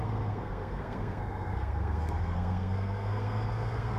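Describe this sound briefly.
Heavy diesel engine of earthmoving machinery running hard.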